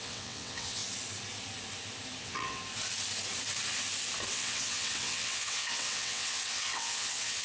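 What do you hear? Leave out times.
Bottle gourd slices and green chillies sizzling in a little oil in a nonstick pot while a spatula stirs them, with a steady hiss and a few clicks of the spatula against the pot.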